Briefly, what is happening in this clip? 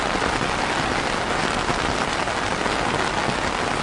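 Steady light rain falling on a clear plastic umbrella.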